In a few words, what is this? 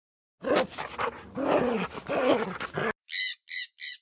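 animal calls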